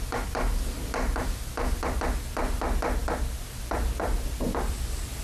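Chalk tapping on a blackboard while writing: a quick, irregular run of sharp taps, several a second.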